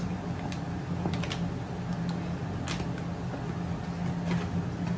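A few light, scattered clicks and rustles from handling a cardboard Pringles can and its plastic lid, over a steady low hum.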